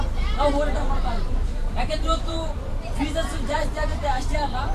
Hospet, Bus station, Waiting in The Bus
India, Karnataka, Bus, Bus station